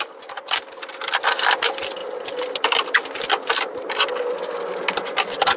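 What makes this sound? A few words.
router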